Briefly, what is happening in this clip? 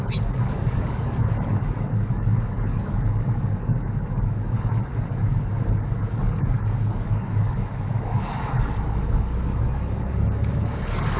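Car engine and road noise heard from inside the moving car, a steady low hum, with a few brief hissing swells.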